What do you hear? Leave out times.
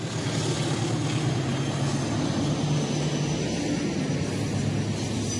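Diesel passenger train passing close by.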